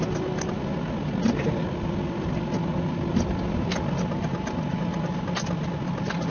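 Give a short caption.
Tram running along street track: a steady running noise with many short clicks, amid road traffic.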